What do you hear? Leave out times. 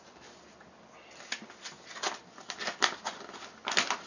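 A large folded paper sheet being handled and unfolded.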